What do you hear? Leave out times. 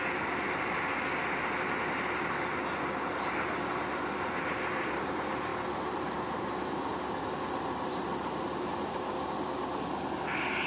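FM World combine harvester running steadily while unloading: the engine and unloading auger hum, and threshed paddy rice pours from the spout onto a heap with a continuous rush.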